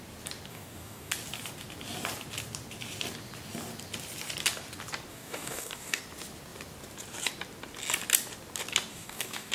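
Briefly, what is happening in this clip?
A sheet of kami origami paper rustling and crinkling as it is folded and creased by hand, with many irregular sharp crackles.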